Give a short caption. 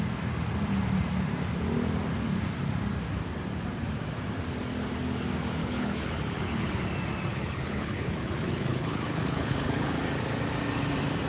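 Street traffic passing: the steady hum of motor vehicles, with scattered clicks.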